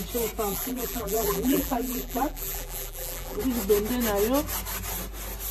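Rhythmic scrubbing strokes across an oven's enamel interior coated in baking soda paste, about three or four strokes a second. A voice hums a wavering tune over the scrubbing.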